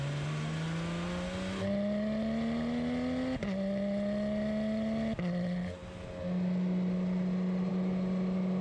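Porsche 911 GT3 RS 4.0-litre flat-six under acceleration, heard close at its twin exhaust tips. The revs climb, the PDK gearbox makes a quick upshift about three and a half seconds in, and the engine pulls on at steadier revs with a brief lift a little past the middle.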